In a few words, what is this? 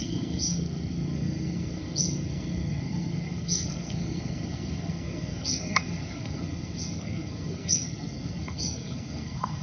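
bird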